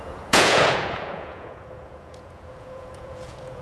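A single .500 Magnum gunshot about three-quarters of half a second in, fired into the door of a steel gun safe. It is a sharp crack with a ringing tail that dies away over a second or two.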